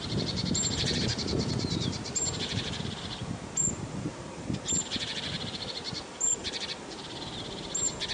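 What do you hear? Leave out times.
Small songbirds singing faintly.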